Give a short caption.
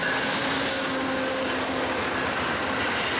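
Amtrak San Joaquin passenger train with bilevel coaches passing at speed: a steady loud rush of wheels on rail with clickety-clack, and thin high squeals from the wheels.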